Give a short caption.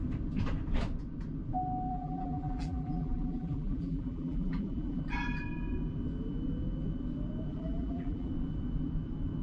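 Siemens Combino tram running, heard from the driver's cab: a steady rumble of wheels on rails with occasional sharp clicks.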